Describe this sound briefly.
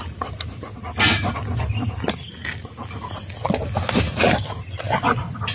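Dogs sniffing and snuffling at close range, their noses right at the microphone, with a few short, sharp sniffs scattered through.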